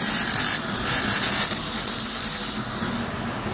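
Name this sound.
welding torch gas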